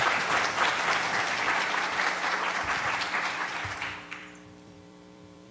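Audience applauding, dying away about four seconds in and leaving a faint steady hum.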